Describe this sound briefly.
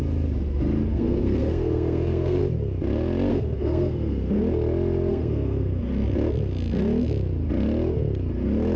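A 2014 Can-Am Outlander 800's V-twin engine revving up and down again and again under racing throttle, with frequent knocks and rattles.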